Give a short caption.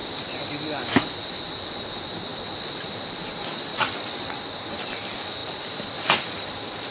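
A steady, high-pitched insect chorus. A handful of sharp clicks or snaps are scattered through it.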